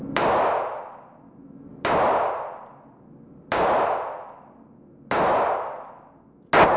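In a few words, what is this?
revolver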